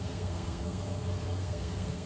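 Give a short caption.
Steady low drone of a Convair B-36 Peacemaker's engines in flight, with a faint hiss above the rumble.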